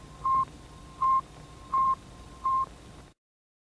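Recording of Sputnik 1's radio beacon as heard on a shortwave receiver just above 20 MHz: a steady series of short, high beeps, about one every three-quarters of a second, over a hiss of static. It cuts off suddenly a little past three seconds in.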